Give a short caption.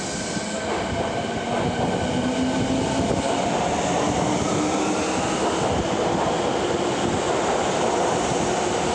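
Fukuoka City Subway 1000 series train pulling out of an underground station.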